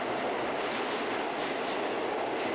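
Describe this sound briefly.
New York City subway train of stainless-steel cars running past the platform: a steady rumble of wheels with clacking over the rail joints.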